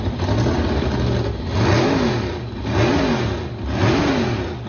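Big-block Chevy V8 race boat engine, a 468 cubic inch with a single carburettor, running and revved three times, each blip rising and falling in pitch, before the sound cuts off suddenly at the end.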